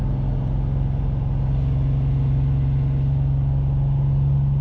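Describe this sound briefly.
Peterbilt 389 semi-truck's diesel engine pulling away and working up through the gears.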